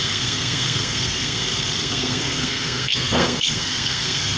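Two short high-pitched squeals from a toddler, about half a second apart, around three seconds in, over a steady background hiss.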